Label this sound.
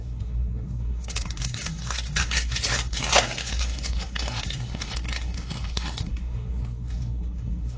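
card pack wrapper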